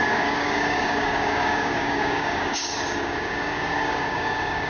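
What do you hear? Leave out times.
Mitsubishi Fuso concrete mixer truck's diesel engine running, with a steady high whine over it, growing steadily fainter.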